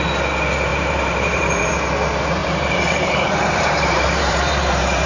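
Excavator's diesel engine running steadily, a low hum with a thin, steady high-pitched whine over it.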